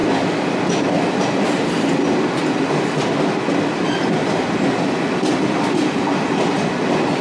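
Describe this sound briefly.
Train running through a tunnel: a steady rumble of wheels on the rails, with irregular sharp clicks and clacks as the wheels pass over rail joints.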